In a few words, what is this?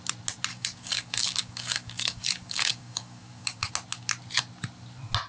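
plastic bricks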